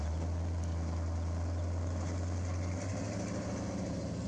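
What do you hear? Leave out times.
Lifted Chevrolet pickup's 500-horsepower cammed engine running through dual Flowmaster exhausts.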